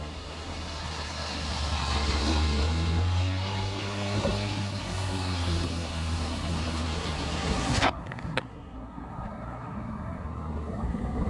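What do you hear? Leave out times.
Air-cooled Volkswagen Beetles rolling past one after another, their flat-four engines running at low speed.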